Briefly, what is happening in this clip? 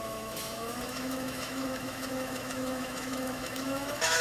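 Electric stand mixer whisking eggs and sugar, its motor running with a steady whine.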